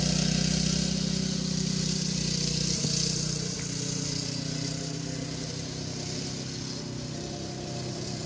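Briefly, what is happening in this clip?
80cc go-kart engine running as the kart drives about, its pitch rising and falling with the throttle.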